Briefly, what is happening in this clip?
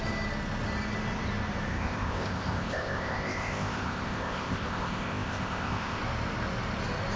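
Vehicle engine running steadily, a continuous noise with a low hum and no breaks or sudden changes.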